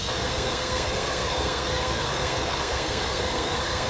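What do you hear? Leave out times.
Loud, steady wall of harsh, distorted noise with a high whine through it, part of a noise-style album track.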